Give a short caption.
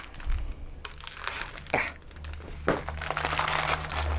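Plastic packaging of a diamond painting kit crinkling as it is handled and folded.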